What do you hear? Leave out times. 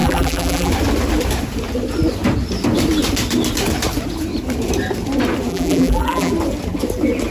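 A group of pigeons cooing together in a continuous low murmur, with scattered short clicks throughout.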